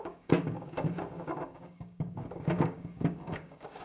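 Black plastic floor tray of a Festool MW 1000 mobile workshop being handled and lined up on its aluminium profiles: a series of light, irregular knocks and clatters of plastic against metal.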